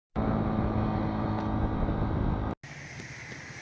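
A loud motor engine running with a low rumble, mixed with wind noise, starting suddenly and cutting off abruptly near three seconds in. After the cut comes a quieter steady noise of wind and distant traffic.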